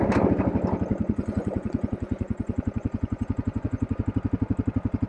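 Honda Rubicon ATV's single-cylinder four-stroke engine idling, settling down from higher revs in the first second into an even chug of about eleven beats a second.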